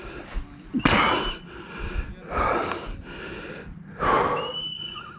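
A person breathing hard, out of breath from exertion: three heavy breaths about a second and a half apart.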